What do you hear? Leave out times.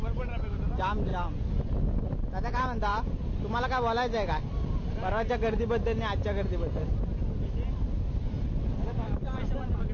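Wind buffeting the microphone in a loud, uneven low rumble.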